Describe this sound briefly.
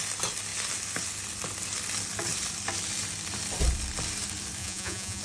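Turkey breast strips with garlic and ginger sizzling in hot oil in a frying pan as they are browned, a wooden spoon scraping and tapping through them.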